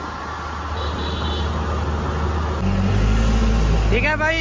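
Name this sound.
combine harvester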